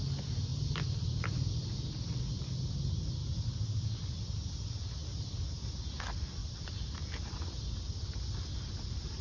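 Hands scraping and pulling in loose soil around elephant ear roots, with a few sharp clicks, over a steady high insect chorus.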